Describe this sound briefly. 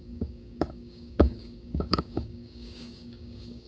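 Metal hand tool clicking, knocking and scraping in a broken well-head fitting while foam is dug out of it.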